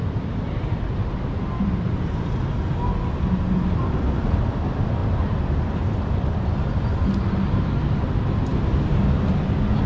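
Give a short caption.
Busy city street ambience: steady traffic noise with passers-by talking.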